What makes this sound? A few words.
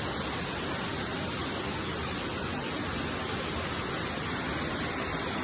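waterfall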